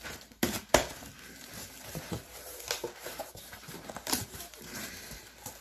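Cardboard box being opened: packing tape slit and torn along the seam, then the cardboard flaps pulled back with rustling. There are two sharp snaps about half a second in.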